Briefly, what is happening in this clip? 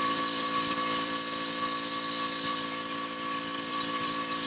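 Pressure washer's engine running steadily under a loud, high-pitched, wavering whine of the water spray.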